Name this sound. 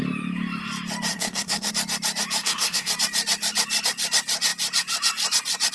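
hand saw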